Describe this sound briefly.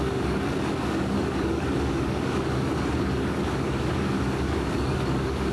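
Cabin noise of a De Havilland Canada Dash 8-400's twin Pratt & Whitney Canada PW150A turboprops running at taxi power: a steady propeller drone with several fixed hum tones over a broad rush of air.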